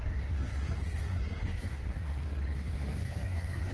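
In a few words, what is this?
freight train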